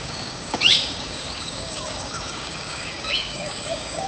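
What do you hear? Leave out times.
Forest birds chirping: many short calls that rise and fall, over a steady background hiss.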